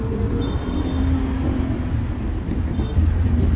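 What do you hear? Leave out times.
Busy street ambience: a steady low rumble of motor traffic with a few held engine hums.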